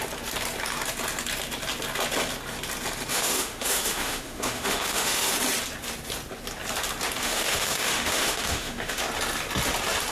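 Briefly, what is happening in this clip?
Gift wrapping paper being torn and crumpled by hand as a present is unwrapped: irregular crackling and ripping.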